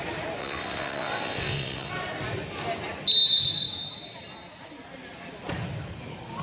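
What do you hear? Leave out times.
A volleyball rally in a gym: the ball is struck sharply several times, with players and spectators calling out and cheering between the hits, echoing in the hall.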